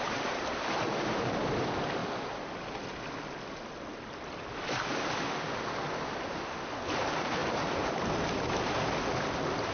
津沙村, Nangan Township - Sound of the waves
At the beach, Sound of the waves
Zoom H6 +Rode NT4